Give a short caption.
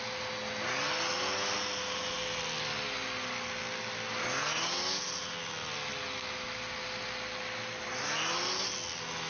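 MOOSOO U1400-PLUS upright vacuum cleaner running steadily with a constant whine, its hose-mounted pet-hair brush attachment being worked back and forth over a fabric couch cushion.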